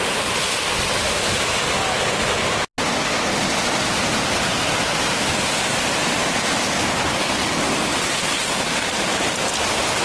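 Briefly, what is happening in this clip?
Rough ocean surf breaking and washing up the shore: a steady, loud rushing hiss.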